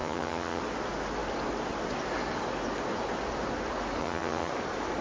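Steady rush of a fast-flowing river.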